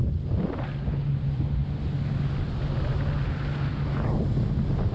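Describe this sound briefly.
Wind buffeting the microphone over a boat's motor running with a steady low hum, with the sea washing around the hull.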